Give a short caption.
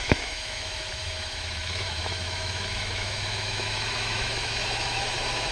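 Yamaha XT1200Z Super Ténéré's parallel-twin engine running at low revs on a dirt track, its pitch stepping up and down with the throttle, under a steady hiss.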